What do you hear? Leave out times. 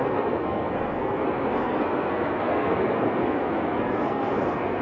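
Loud, steady roar of an erupting volcanic vent throwing up a lava fountain.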